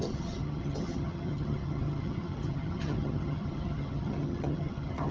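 Steady low rumble of a commercial kitchen's exhaust ventilation, with a few light taps of a chef's knife on a wooden butcher block as raw chicken is jointed, and one sharp knock of the knife on the block near the end.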